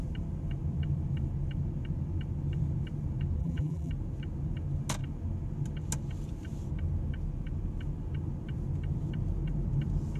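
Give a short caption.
Steady low rumble of road and engine noise inside the cabin of a Mazda sedan cruising at a constant speed, with a faint, even ticking throughout and a couple of light clicks.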